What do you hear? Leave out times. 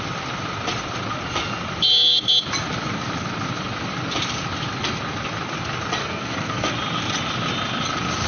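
An Indian Railways express train's coaches running past close by without stopping: steady rolling noise from the wheels on the track, with a steady high whine and irregular clicks and clatter.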